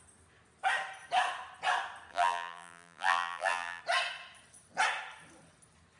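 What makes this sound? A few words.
dog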